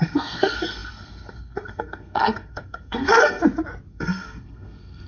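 People stifling laughter: short snickers and breathy giggles, with a louder burst of laughing about three seconds in.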